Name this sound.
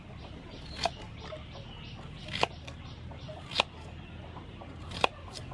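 knife chopping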